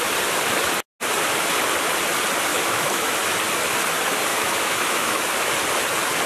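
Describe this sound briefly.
A rocky creek rushing and splashing over small cascades and boulders, a steady, even roar of running water.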